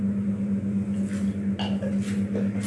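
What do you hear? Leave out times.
A few faint, light spoon taps and clicks as garam masala powder is sprinkled from a spoon over a bowl of lobia curry, over a steady low hum.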